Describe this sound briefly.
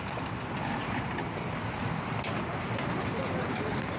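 Indistinct voices of bystanders gathered in the street.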